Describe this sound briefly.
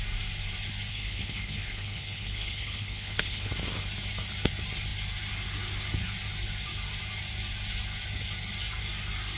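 Aquarium filter running.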